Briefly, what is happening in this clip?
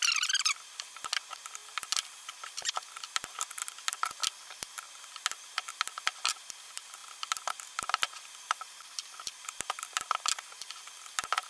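Irregular sharp metal clicks and light taps of a screwdriver and hammer prising epoxy-glued magnets out of an electric hub motor's rotor ring.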